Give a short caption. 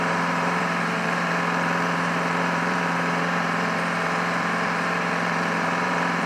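An Airbus A320 being moved by a tow tug: a steady engine drone with several held tones and a whine above them.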